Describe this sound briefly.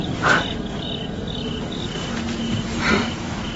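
Crickets chirping in a steady, pulsed high trill.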